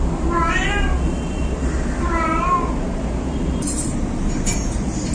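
A cat meowing twice, each meow about half a second long, with a couple of light knocks near the end.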